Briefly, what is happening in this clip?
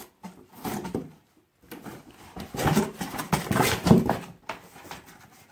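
A labradoodle puppy chewing, pawing and tearing at a cardboard box: irregular cardboard scraping, rustling and knocking.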